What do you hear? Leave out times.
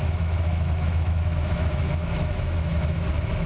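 Kitfox light aircraft's engine and propeller droning steadily in level flight, under a constant rush of airflow.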